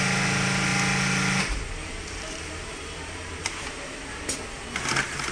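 Industrial sewing machine stitching at a steady speed for about a second and a half, then stopping, leaving a low motor hum and a few light clicks.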